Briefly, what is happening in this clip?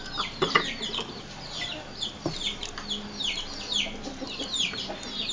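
Chicks peeping.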